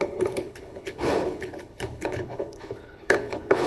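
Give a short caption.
Metal clicks and knocks as the parts of a knob door lock are handled and pressed onto the mounting plate on the door, with short voice-like sounds in the background.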